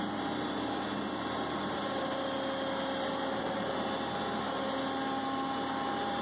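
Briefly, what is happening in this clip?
Electric remote-controlled demolition robots running, a steady hydraulic drone with whining tones that shift in pitch as the Brokk's arm, tracks and outriggers move.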